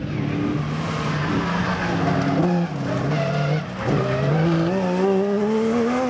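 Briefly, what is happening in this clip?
A string of rally cars on a loose gravel and mud stage, each engine revved hard, rising in pitch and dropping back at each gear change, with tyres scrabbling on the loose surface. The sound jumps abruptly several times as one car gives way to the next.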